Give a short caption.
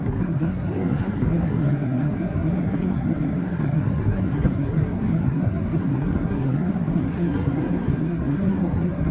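Airplane cabin noise heard from inside the passenger cabin: a steady, loud, deep rumble of engines and rushing air that does not change.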